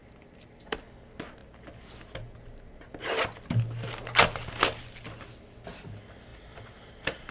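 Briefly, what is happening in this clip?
Cards and card packaging being handled at a table: scattered clicks, taps and rustles.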